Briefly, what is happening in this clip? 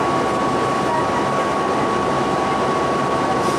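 Steady running noise heard inside a moving TTC transit vehicle.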